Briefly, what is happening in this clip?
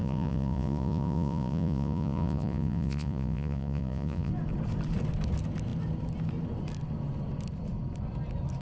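Interior sound of a 2009 MAN 18.310 HOCL-NL city bus under way.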